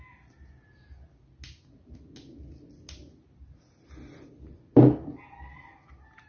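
Hands handling a WE G34 gas blowback pistol's metal magazine: a couple of light clicks, then one loud thump about four and a half seconds in as the magazine is set down on a wooden table.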